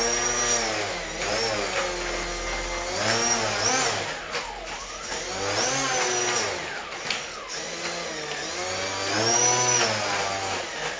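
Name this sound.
electric motor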